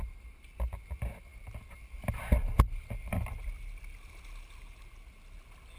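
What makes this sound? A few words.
water splashing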